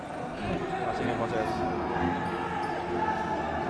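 A basketball bouncing on a hardwood court, with a steady background of voices in the arena.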